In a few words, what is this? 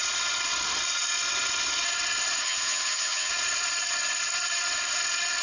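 lathe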